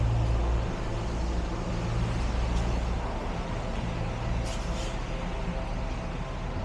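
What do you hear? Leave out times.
City street traffic.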